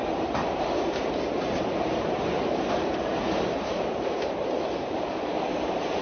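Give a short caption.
Interior noise of a moving New York City subway car: a steady rumble of the train running.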